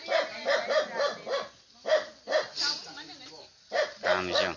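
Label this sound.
animal calls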